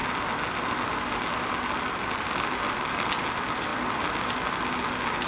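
Steady hiss of a Bunsen burner flame, with a few faint light clicks in the second half.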